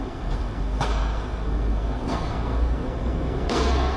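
Tennis ball struck by rackets in a doubles rally: four sharp pops about a second apart, the loudest near the end, over a steady low rumble.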